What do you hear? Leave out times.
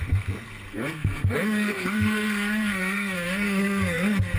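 KTM 125 two-stroke motocross engine revving hard, its pitch rising and falling as the throttle is worked through the gears.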